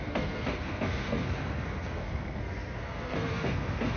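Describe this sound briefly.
Freight train of covered hopper wagons rolling past close by, the wheels beating a steady clickety-clack over the rail joints.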